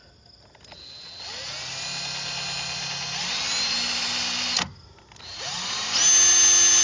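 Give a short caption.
Cordless drill boring a small pilot hole into a steel shaft that is too hard for the bit, in two runs.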